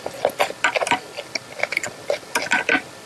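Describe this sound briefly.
Close-up chewing of a bite of raw cucumber: irregular crisp crunches and wet mouth clicks.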